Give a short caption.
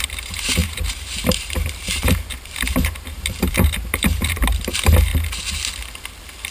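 Footsteps on dry leaf litter and undergrowth, with dull knocks and gear rattling on a body-worn camera as the wearer walks.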